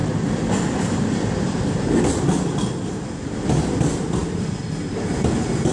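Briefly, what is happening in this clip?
Budapest Metro Line 1 train running into an underground station: a steady low rumble, with wheels clicking over the rail joints several times as the cars pass.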